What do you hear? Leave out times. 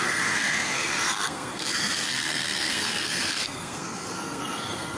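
Electric rotary nail grinder filing a dog's toenails in repeated short passes.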